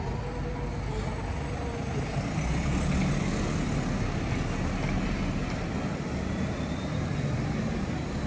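Busy city street: a steady rumble of passing traffic, swelling for a moment about three seconds in, with faint voices under it.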